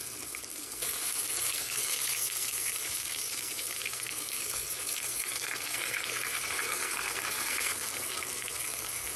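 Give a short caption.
Parmesan-breaded zucchini rounds shallow-frying in hot oil in a skillet.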